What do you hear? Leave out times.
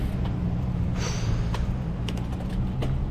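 Road traffic on the bridge's roadway passing alongside.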